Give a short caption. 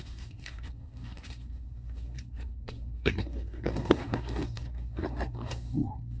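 Paper and stiff card pages of a large box-set book being handled and turned.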